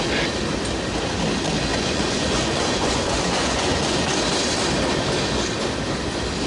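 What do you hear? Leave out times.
Empty wind-turbine flatcars of a CN freight train rolling past, a steady rumble and rattle of wheels on rail with scattered clicks.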